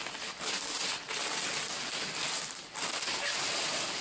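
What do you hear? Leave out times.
Large clear plastic storage bags rustling and crinkling in irregular bursts as they are handled and pulled open.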